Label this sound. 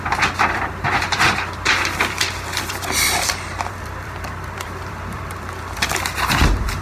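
paper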